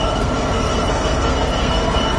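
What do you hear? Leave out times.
Class 66 diesel locomotive's EMD two-stroke V12 engine idling steadily while the train stands, with a steady high whine over the low running note.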